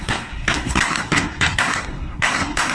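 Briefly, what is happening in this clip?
Rapid strings of pistol shots, many sharp cracks in quick succession broken by short pauses.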